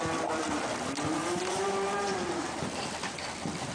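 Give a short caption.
Cattle mooing repeatedly: several long calls that rise and fall in pitch, some overlapping, with a few sharp clicks and knocks between them.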